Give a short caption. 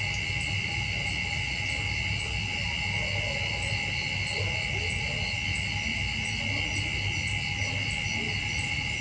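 Steady chorus of insects: several high continuous tones with a fast, even pulsing above them, running without a break.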